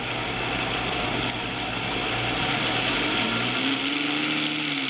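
Vitamix blender motor running, blending a thick paste of soaked macadamia nuts and water in a narrow container. The pitch rises a little past halfway, then falls as the blender slows near the end.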